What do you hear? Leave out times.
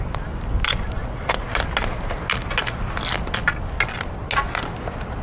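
Irregular sharp clacks and knocks of play on an asphalt ball hockey rink, sticks and ball striking the pavement.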